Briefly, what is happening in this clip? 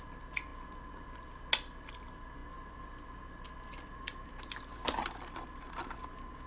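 Close-up chewing of a fish sandwich, with scattered small wet mouth clicks and smacks over a steady faint electrical hum.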